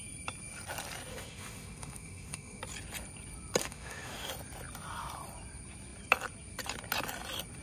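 A ladle stirring crab curry in a clay pot, with scattered scrapes and a few sharp knocks against the pot; the loudest knocks come about three and a half and six seconds in. A steady high whine runs underneath.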